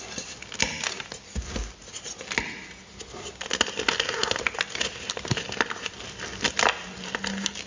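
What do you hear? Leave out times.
Hands crushing and crumbling blocks of gym chalk dusted with cornstarch: continuous irregular crunching and crackling as chunks snap and grind into powder.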